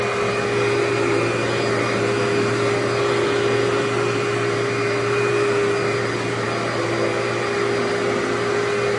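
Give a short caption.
Commercial upright vacuum cleaner running steadily as it is pushed back and forth over carpet, pulling dry soil out, with a constant low motor hum and a steady higher whine.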